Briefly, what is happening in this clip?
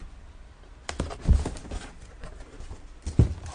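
Cardboard box being handled open.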